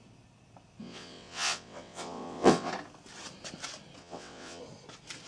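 Light handling sounds: soft rustles and small knocks, with one sharp click about two and a half seconds in.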